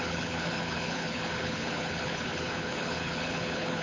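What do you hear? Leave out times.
Diesel engine of a self-loading concrete mixer running steadily at high revs, working the loading bucket and drum.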